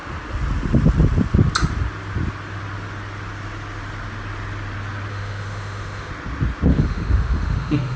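Steady low mechanical hum with a faint hiss. Muffled low thumps and rustling come about half a second in and again near the end, with a sharp click near one and a half seconds in.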